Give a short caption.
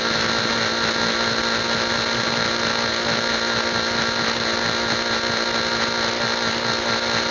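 Motorcycle engine running steadily at highway speed.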